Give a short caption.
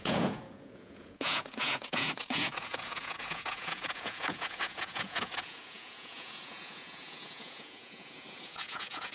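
A brush scrubbing car carpet and upholstery in quick back-and-forth strokes, in several spells separated by stretches of steady hiss.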